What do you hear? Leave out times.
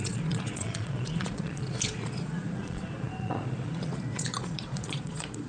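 Close-miked eating sounds of a person chewing mouthfuls of rice and curry eaten by hand, with frequent sharp wet mouth clicks and smacks over a faint steady low hum.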